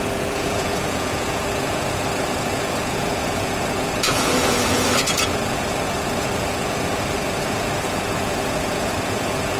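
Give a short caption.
Steady engine and airflow noise from a Boeing 737 full flight simulator's sound system on a single-engine approach, a constant hum with a few fixed tones.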